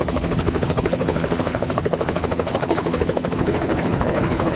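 Helicopter flying close by, its rotor beating in a rapid, even chop. About three and a half seconds in the sound shifts: the chop becomes less distinct and a thin, high steady whine comes in.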